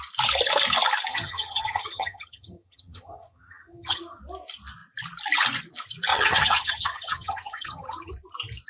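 Water splashing and dripping as hands swish pigweed leaves around in a bowl of washing water and lift out dripping handfuls. There are two spells of splashing, about half a second in and again around five and a half seconds in, with lighter drips between.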